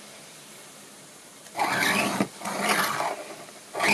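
A metal-tipped scoring stylus drawn along a steel rule across cardstock, scoring a diagonal fold line: two scratchy strokes, about two and three seconds in.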